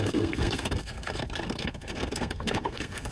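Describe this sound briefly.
Plastic wing mirror cover handled and pressed onto a car's door mirror by hand.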